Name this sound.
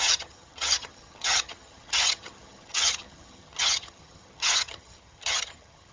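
ratchet wrench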